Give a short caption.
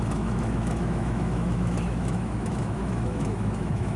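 Auto-rickshaw's small engine running steadily with road rumble while driving, heard from inside the passenger cabin.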